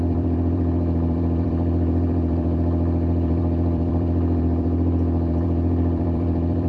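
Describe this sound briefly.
Nissan GT-R R35 Nismo's twin-turbo V6 idling through an Armytrix aftermarket exhaust after a cold start.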